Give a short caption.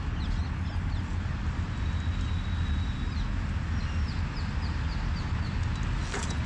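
Steady wind rumble on the microphone of a camera travelling on a moving bicycle. Birds chirp repeatedly over it.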